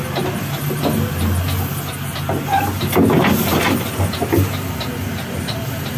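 Vehicle engine running with a steady low hum while driving in traffic, with a brief louder noise about three seconds in.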